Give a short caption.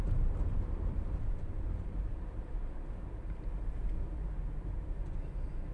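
Inside the cabin of a Toyota Noah 70-series minivan driving downhill.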